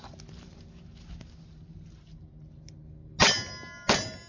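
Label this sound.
revolver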